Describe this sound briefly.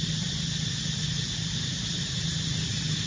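Steady outdoor insect chorus, a continuous high-pitched buzz that holds unchanged, over a low steady rumble.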